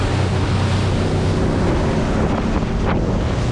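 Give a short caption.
Motorboat under way in chop: heavy wind buffeting the microphone over the rush of water.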